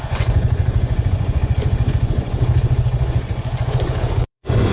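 Motorcycle engine running at a steady pace while the bike is ridden, heard from the rider's seat, with a few light clicks and rattles. The sound cuts out abruptly for a moment near the end.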